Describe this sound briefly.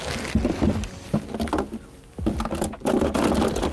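Plastic packaging crinkling and rustling, with irregular light knocks and clicks of hard plastic parts being handled.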